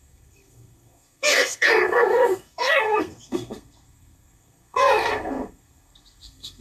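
Shih Tzu puppies barking at each other in play: a close run of barks starting about a second in, then one more about four and a half seconds in.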